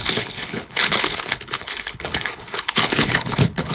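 Hands rummaging through a tray of vintage costume jewelry: a dense, irregular clinking and rattling of metal brooches, clasps and rhinestone chains shifting against each other.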